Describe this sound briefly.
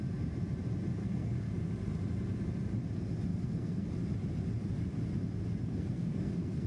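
Boeing 747-400 cabin noise while climbing after takeoff: jet engines and rushing air make a steady, dense low rumble. A faint, steady high tone sits above it.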